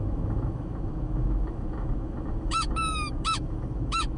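Squeaky red clown nose squeezed by hand, giving four short high-pitched honking squeaks in about a second and a half, starting near three seconds in; the second squeak is longer and dips in pitch.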